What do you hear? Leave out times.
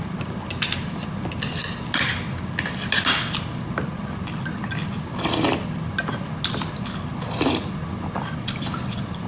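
Close-miked eating sounds: scattered wet mouth smacks and clicks of a person chewing food such as tea egg and rice noodles, with a few sharper clicks.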